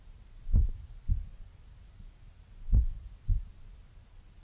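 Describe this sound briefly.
Human heart heard through a stethoscope chest piece pressed to the chest.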